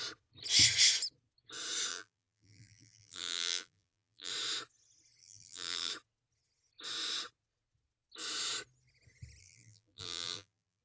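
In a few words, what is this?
barn owl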